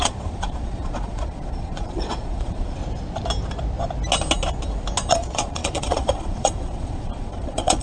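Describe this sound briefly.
Thin steel plates of a flat-pack folding camping stove clinking and clicking against each other as they are handled and slotted together, an irregular string of metallic clicks.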